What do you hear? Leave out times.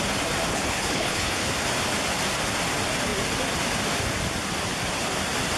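Waterfall pouring into a rock pool.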